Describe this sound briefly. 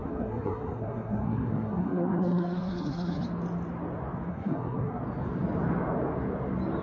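Boeing Poseidon MRA1 jet flying past overhead.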